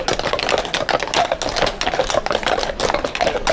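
Shod hooves of several heavy draft horses clopping on brick paving: a dense, irregular clatter of overlapping knocks, several a second.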